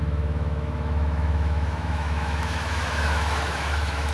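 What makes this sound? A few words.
car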